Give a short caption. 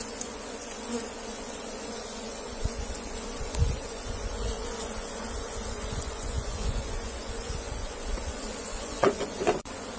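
A honeybee colony buzzing steadily, many bees at once, around its hollow-log hive just after its honeycomb has been cut out.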